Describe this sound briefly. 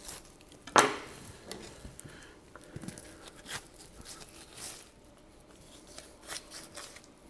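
Boning knife and meat hook working through fat and connective tissue on a beef round: soft tearing and rustling with scattered small clicks, as the round tip is pulled away from the round.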